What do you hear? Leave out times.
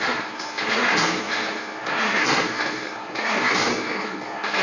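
Flywheel mechanical power press punching perforations in a steel sheet.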